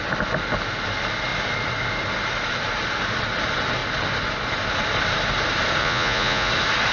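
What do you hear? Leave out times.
Scooter being ridden at speed, heard through a helmet-mounted camera: wind rushing over the microphone with the scooter's engine running underneath.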